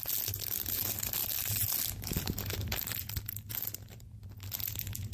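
Clear plastic wrappers of squishy toys crinkling and rustling as they are handled, in irregular rustles that die away over the last couple of seconds.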